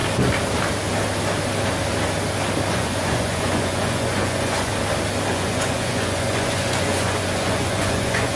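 Steady background hum and hiss of workshop room noise, with a couple of light knocks about half a second in.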